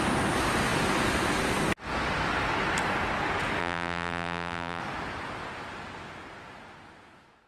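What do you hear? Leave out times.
Airliner engine noise from a jet on the runway, cut short and fading out. After a brief gap, a twin-engine jet airliner on final approach flies low overhead.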